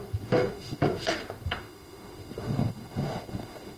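A large kitchen knife cutting through a raw, hard sweet potato and striking a wooden cutting board: about five sharp chops in the first two seconds, then softer handling sounds.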